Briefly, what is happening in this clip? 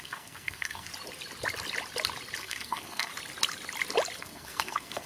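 Shallow canal water trickling and splashing as a crowd of fish thrashes in it, with many quick small splashes.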